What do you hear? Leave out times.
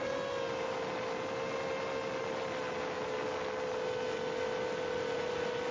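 A 7-inch FPV quadcopter's brushless motors and propellers whine in flight, heard from a camera mounted on the frame.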